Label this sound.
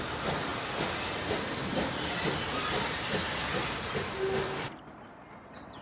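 steam locomotive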